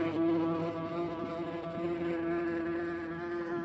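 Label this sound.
motor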